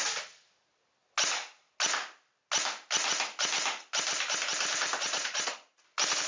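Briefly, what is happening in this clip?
Battery-powered electric airsoft gun (AEG) firing.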